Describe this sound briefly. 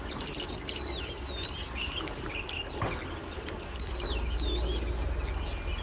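A songbird repeating a short swooping whistled phrase over and over.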